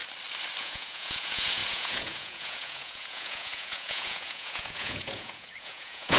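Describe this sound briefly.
Dry, cut sugarcane stalks rustling and crackling as they are handled and piled onto a loading cart.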